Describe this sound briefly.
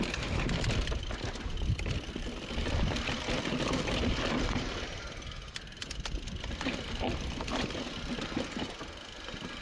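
Mountain bike riding down a dirt trail: an uneven rush of tyre noise with frequent knocks and rattles as the bike goes over bumps.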